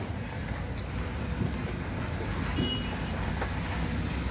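Steady rumble of road traffic beside a street stall, with a brief high beep a little over halfway through.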